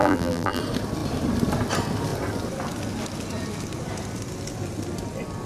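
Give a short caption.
Slices of wagyu sirloin sizzling steadily on a tabletop yakiniku grill.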